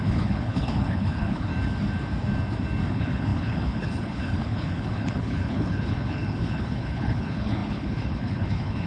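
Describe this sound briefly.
Double-stack container train rolling past: a steady rumble of wheels on the rails.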